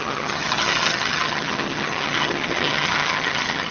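A motor vehicle's engine running steadily, with a loud, even wash of road or engine noise.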